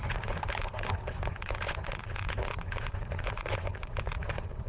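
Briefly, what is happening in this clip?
Cyclocross bike rattling and clattering over rough ground, with constant small knocks and scrapes over a steady low rumble of wind buffeting the microphone.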